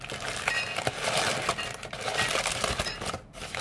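A shopping bag being handled and opened, crinkling and rustling steadily for about three seconds, with a short lull near the end.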